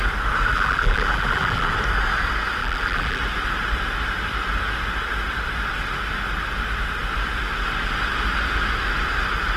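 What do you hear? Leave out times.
Airflow buffeting the microphone of a camera on a paraglider in flight: a steady low rumble with a hiss of rushing air.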